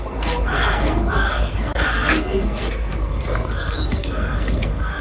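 A string of short, harsh bird calls, repeated at a steady pace a little under two a second, over faint scraping clicks.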